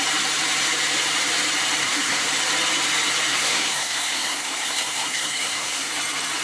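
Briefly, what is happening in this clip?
Band sawmill running, its blade sawing slabs from a black acacia log, a steady machine noise throughout.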